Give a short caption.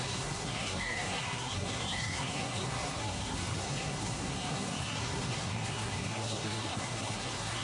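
Water trickling over pebbles in a shallow garden stream, a steady wash of sound.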